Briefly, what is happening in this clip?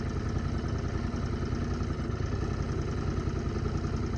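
Royal Enfield Continental GT motorcycle engine idling steadily, with an even low pulse.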